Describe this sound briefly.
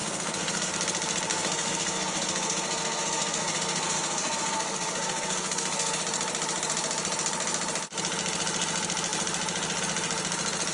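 Antique 35mm cinema projector mechanism starting up under motor drive and running steadily, its belt-driven colour wheel spinning, with a steady mechanical clatter and a whine that rises a little as it comes up to speed.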